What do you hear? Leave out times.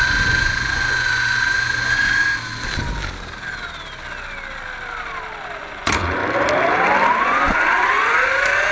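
Radio-controlled model Hurricane's motor and propeller, heard close up from the model itself, revving up and down as it runs along the ground.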